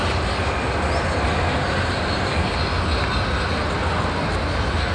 Ville Nouvelle, Tunis, Tunesien - tunis, place de l'independance
Standing at the corner of Avenue e France and Rue Jamel Abdenasser in the morning time. The sound of car traffic and trams passing by plus the whistles of a policeman and some passengers talking.
international city scapes - social ambiences and topographic field recordings
2 May, 09:00